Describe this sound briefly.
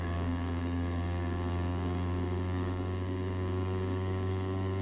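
An 80cc motor bike's engine running under way.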